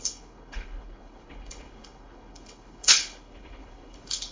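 Plastic cap of a bottle of mirin being twisted open by hand: a few small clicks, and one louder sharp click about three seconds in.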